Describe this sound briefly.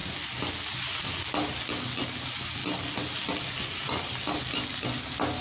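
Chopped onions frying in hot oil in a stone-coated kadai.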